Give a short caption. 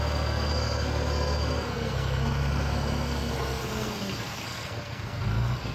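Heavy earthmoving machine's diesel engine working under load.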